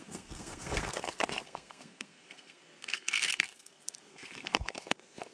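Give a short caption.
Close handling noise of a small clear plastic lure box being opened and rummaged through.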